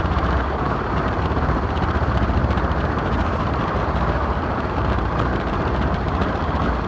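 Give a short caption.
Steady running noise of a model train heard from a camera riding on one of its coaches: the wheels rolling along the rails.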